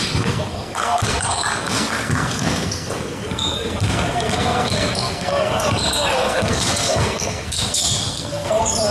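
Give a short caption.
Players' voices calling out during an indoor basketball game, with a basketball bouncing on the wooden court.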